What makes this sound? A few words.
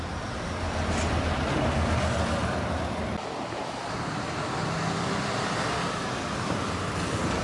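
road traffic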